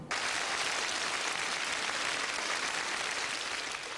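Studio audience applauding: an even, steady clapping that starts suddenly just after the start and eases slightly toward the end.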